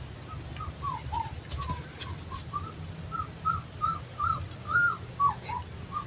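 Young puppy whimpering: a string of short, thin, high-pitched whines that bend up and down in pitch. They come faster and louder near the end, as yelps.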